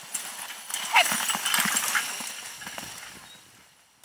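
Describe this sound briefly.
Hoofbeats of a single horse trotting with a marathon carriage in tow.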